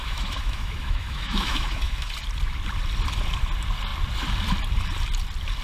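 Small lake waves washing in over a shallow stony shoreline and swirling around a half-submerged rock, over a steady low rumble.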